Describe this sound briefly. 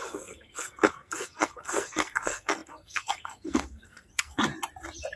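Close-up chewing of a mouthful of rice noodles wrapped in raw water spinach, with many quick, crisp crunches from the fresh greens.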